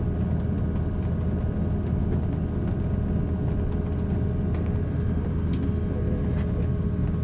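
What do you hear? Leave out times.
Cabin of a large passenger vehicle moving slowly through floodwater: a steady drivetrain hum with several steady whining tones over a noisy wash.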